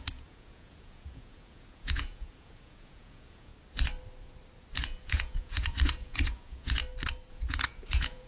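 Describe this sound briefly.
Typing on a mechanical keyboard with Cherry MX switches: irregular runs of sharp key clicks and clacks.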